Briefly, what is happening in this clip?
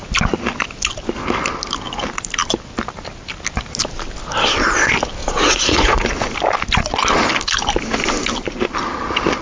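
Close-up eating sounds: a person chewing and crunching fried fish and rice eaten by hand, with soft wet smacks and short clicks.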